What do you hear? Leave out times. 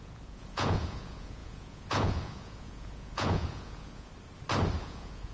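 Matam.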